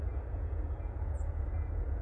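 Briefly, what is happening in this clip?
Distant rail yard: a steady low rumble of diesel locomotive engines working.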